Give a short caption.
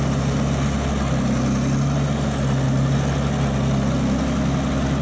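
John Deere 8420T track tractor's six-cylinder diesel engine running steadily.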